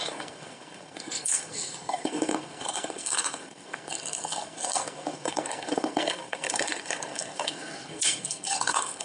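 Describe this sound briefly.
Soft Igloo ice being crunched and chewed close to the microphone, in irregular runs of crunches with short pauses between mouthfuls and a few sharp clicks.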